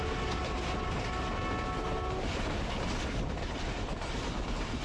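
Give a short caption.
Passenger train running at speed, heard from on board: a steady rush of wheel, track and wind noise.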